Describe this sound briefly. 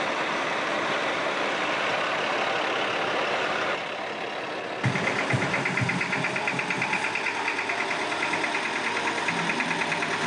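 Engines of parade vehicles running close by.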